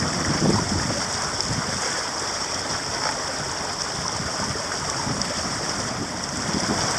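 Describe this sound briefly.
Steady rush of water along a sailboat's hull and wake as it sails at speed, with no engine running, and some wind on the microphone.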